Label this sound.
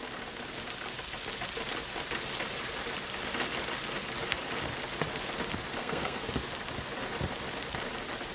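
rain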